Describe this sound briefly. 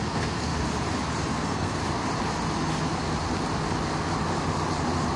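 Road traffic: vehicle engines running steadily.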